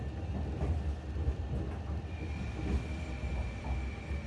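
In-cabin running sound of a Sapporo streetcar 8510-series tram, which has Mitsubishi IGBT VVVF traction equipment: a steady low rumble from the running gear with scattered knocks. A thin, steady high whine comes in a little after two seconds in.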